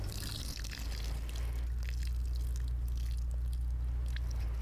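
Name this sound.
cow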